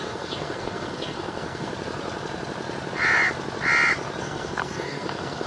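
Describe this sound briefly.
Birds calling in the trees.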